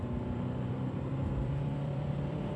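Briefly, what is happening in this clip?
Car engine accelerating, heard from inside the cabin with road noise, its note rising steadily in pitch and growing louder.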